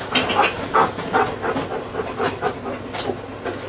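A dog panting softly: a quick run of short breaths, about three a second, fading away near the end.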